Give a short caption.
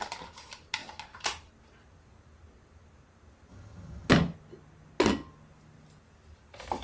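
A spatula stirring and scraping whole-wheat bread dough in a glass mixing bowl: irregular taps and scrapes against the glass.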